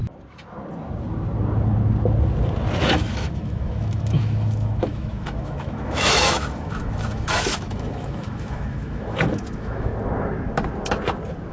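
Steel sheet metal scraping, clanking and knocking as a loosely attached floor patch is pried and pulled off the rusted-out floor of a Jeep Cherokee XJ from underneath. Scattered sharp knocks, with two longer harsh scrapes near the middle.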